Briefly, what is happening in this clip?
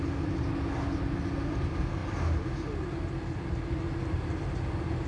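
Minibus ride heard from inside the cabin: steady engine and road rumble with a constant low drone at cruising speed.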